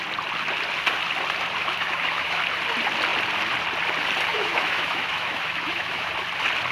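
A large shoal of striped catfish (pla sawai) churning and splashing at the water's surface as they jostle for food: a steady, dense wash of splashing water, shot through with many small slaps and pops.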